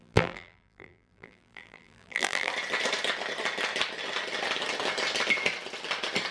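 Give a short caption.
Glass and ice clinking as the shaker is loaded and closed.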